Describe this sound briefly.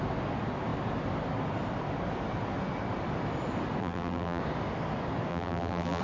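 Steady, even background noise of an underground MRT station platform, with a train standing at the platform behind the screen doors; it holds at one level throughout.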